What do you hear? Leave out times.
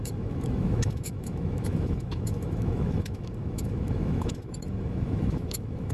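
Loose copper rotor bars and hand tools clinking and rattling as they are handled and dropped on the pile: many short, irregular metallic clinks.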